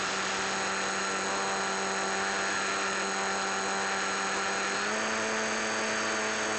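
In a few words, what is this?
model plane motor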